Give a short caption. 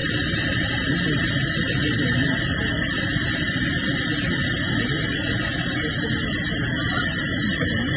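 Aircraft turbine running steadily: a constant high-pitched whine over a broad rushing noise.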